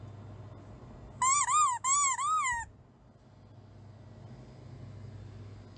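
A green rubber squeeze-toy bottle squeaked by hand as a service bell: two quick bursts of high squeaks, each note bending up and down, about a second and a half in all, over a steady low background hum.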